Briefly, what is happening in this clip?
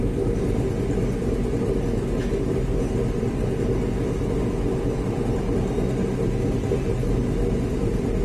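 A car's engine idling with a steady low rumble, heard from inside the stopped car's cabin.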